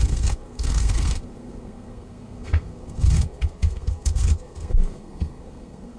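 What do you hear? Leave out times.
Computer keyboard typing in irregular runs of keystrokes.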